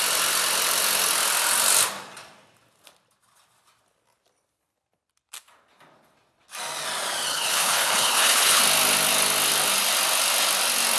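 DeWalt cordless driver running screws into a steel garage door panel: a run of about two seconds, a pause of several seconds, then a longer run of about five seconds.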